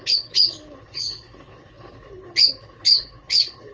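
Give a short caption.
Small bird chirping.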